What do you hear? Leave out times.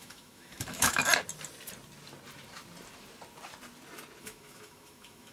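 Handling noises of a roll of foam double-sided tape and scissors on a workbench.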